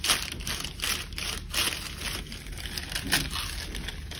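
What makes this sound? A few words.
paper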